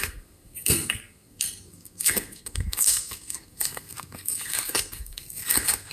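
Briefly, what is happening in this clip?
Close-up crackling and tearing as clay and foam slime are pulled out of small plastic containers, with sharp clicks of the plastic cases and lids being handled. The sounds come in irregular quick bursts.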